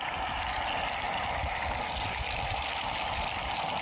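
Steak sizzling in butter in a pan over the heat: a steady crackling hiss, with a few soft low thumps around the middle.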